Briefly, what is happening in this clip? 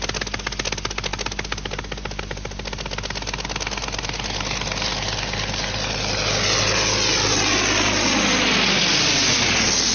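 Early propeller aeroplane's piston engine running with a fast, rapid-firing clatter.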